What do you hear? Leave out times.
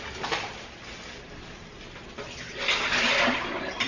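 Water splashing into a kitchen sink as a glass mason jar of old flower water is emptied.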